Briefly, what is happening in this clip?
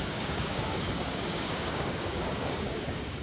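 Ocean surf rushing on the beach, with wind buffeting the microphone.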